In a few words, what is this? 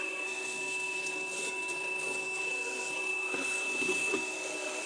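vacuum cleaner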